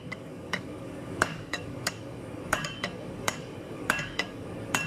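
Hand hammer striking a hot steel knife blade on an anvil: about a dozen blows at an uneven pace, several leaving a short metallic ring. These are light shaping blows, tuning up the forged blade.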